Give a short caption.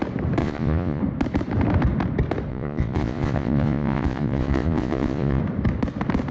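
Aerial fireworks display.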